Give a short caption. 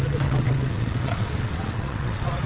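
Roadside street ambience.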